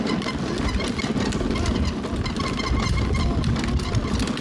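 Battery-powered ride-on toy scooter driving over asphalt: a steady low rumble from its motor and hard plastic wheels, heavier a little past the middle, with scattered clicks.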